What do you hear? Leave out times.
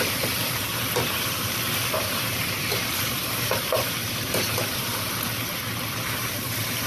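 Pasta and shredded chicken frying and sizzling in a pan.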